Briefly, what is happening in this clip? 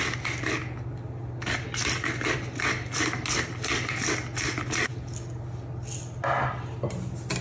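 Wire whisk beating thick homemade mayonnaise in a glass bowl: the metal whisk scrapes and clicks against the glass.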